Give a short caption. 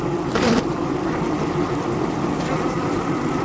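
Honey bees humming at a hive, a steady, even drone.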